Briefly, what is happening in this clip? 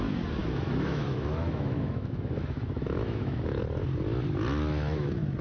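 Gas Gas EX250F four-stroke single-cylinder dirt bike engine revving up and down as it is ridden slowly through mud and over logs.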